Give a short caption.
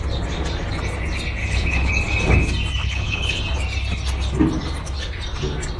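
A bird chirping.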